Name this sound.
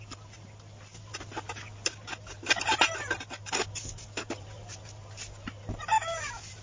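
chicken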